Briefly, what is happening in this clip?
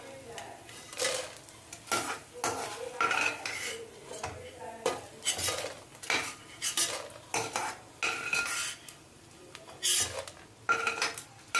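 Steel ladle scraping and clinking against a stainless steel kadhai as puffed, fried gond (edible gum) is scooped out of hot ghee, in many short, irregular strokes. The ghee sizzles faintly underneath.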